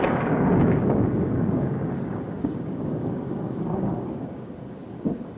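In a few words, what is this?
explosion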